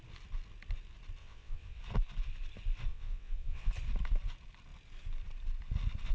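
Fat bike riding down a sand dune, heard from a GoPro on the rider: an uneven low rumble of wind and riding on the microphone, with scattered rattles and knocks from the bike and one sharp knock about two seconds in.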